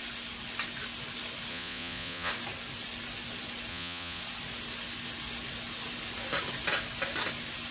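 Diced tomato, onion and chiles frying in hot oil in a pan, a steady sizzling hiss with a few sharp clicks and pops, several of them together near the end.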